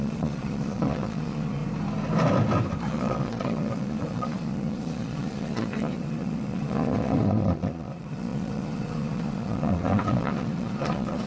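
JCB 3DX backhoe loader's diesel engine running steadily, getting louder three times, about two, six and a half and nine and a half seconds in, as the backhoe arm digs. Knocks and scraping of the bucket in earth and broken brick come with the surges.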